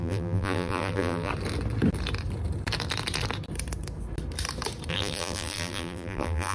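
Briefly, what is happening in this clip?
Plastic surprise-egg capsules being handled and opened by hand: crinkling and rustling of plastic, with sharp clicks and snaps scattered throughout as the capsule halves are pulled apart.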